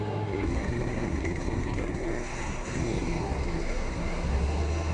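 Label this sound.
race car engine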